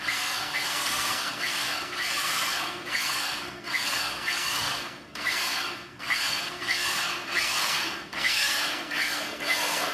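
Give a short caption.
Milwaukee right-angle drill driving a Cannon wire puller, running steadily under load as it reels in pulling rope.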